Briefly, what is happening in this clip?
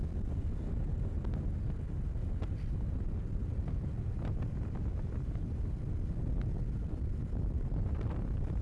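Wind buffeting the microphone while riding along in a moving open vehicle, a loud steady rumble with road noise underneath and a few light clicks or rattles.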